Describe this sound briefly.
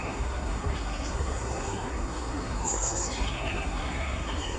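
Small birds chirping and singing in short bursts, on and off throughout, over a steady low background rumble.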